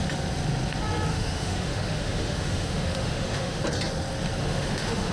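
Steady rumbling background noise of a busy street-food stall, with scattered sharp clicks and a louder knock about four seconds in.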